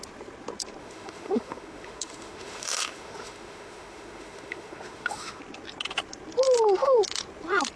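Small clicks and wet squishing as fingers work through the soft flesh of a pearl mussel and handle loose pearls, with a louder wet squelch about two and a half seconds in. Near the end come three short calls, each falling in pitch, louder than the handling.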